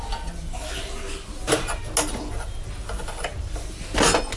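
A few light clicks and knocks of metal hooks being handled on a wall-mounted kitchen utensil rail, with one louder knock about four seconds in.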